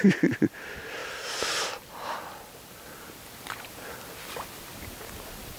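A man's short chuckle, then a sniff through the nose about one and a half seconds in; after that only faint small clicks and rustles.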